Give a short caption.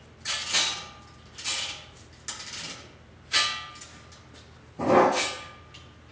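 Hand-tool work on a steel truck frame.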